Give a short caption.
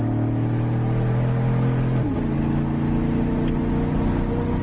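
2015 Chevrolet pickup's V8 running with its muffler and resonator cut off, only the catalytic converter left, heard from inside the cab with the windows down. The engine note climbs as the truck accelerates.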